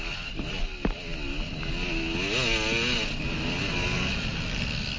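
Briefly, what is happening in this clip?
KTM EXC 300 two-stroke single-cylinder enduro motorcycle engine revving up and down as the bike is ridden hard along a dirt track, with rattling from the bike over the bumps.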